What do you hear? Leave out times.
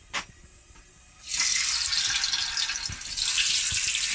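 Fish frying in hot oil in a large pan.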